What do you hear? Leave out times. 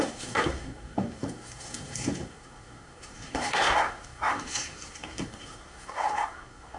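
Hands handling a braided latex travel clothesline and its mesh pouch: irregular rustling and scraping.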